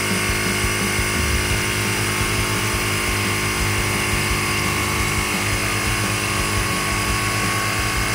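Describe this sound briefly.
Ryobi USB Lithium compact high-pressure inflator's small electric compressor running steadily.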